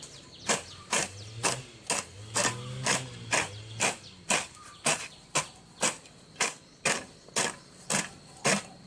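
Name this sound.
impacts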